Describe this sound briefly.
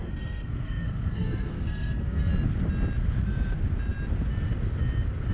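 Paragliding variometer beeping in a steady run of short beeps.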